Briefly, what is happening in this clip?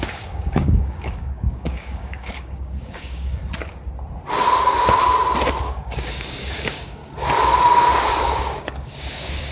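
A man breathing hard.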